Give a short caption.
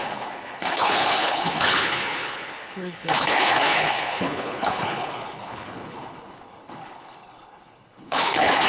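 Racquetball rally in an enclosed court: loud cracks of the ball struck by the racquets and slamming off the walls, each ringing with a long echo.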